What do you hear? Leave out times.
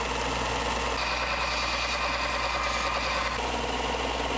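Bench belt sander running steadily while forged steel is pressed against the moving belt and ground, throwing sparks. The grinding sound shifts a few times as the piece is repositioned on the belt.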